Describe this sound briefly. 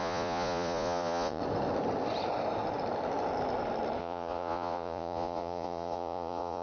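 Tamiya Monster Beetle radio-controlled truck driving on sand: a steady engine-like drone whose pitch rises and falls again and again as it speeds up and slows.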